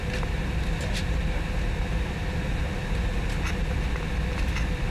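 Steady cabin noise inside an Airbus A320 on approach: a low rumble of airflow and engines with a thin steady hum, and a few faint ticks.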